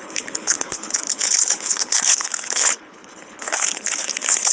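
Plastic wrapper of a trading card pack crinkling and crackling as it is handled, in two stretches with a short pause near the middle, with a few sharp clicks.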